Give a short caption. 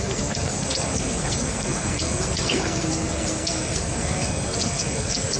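Wetland ambience with distant waterfowl calling.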